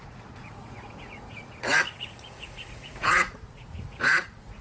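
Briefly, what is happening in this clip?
A group of ducklings peeping rapidly and continuously.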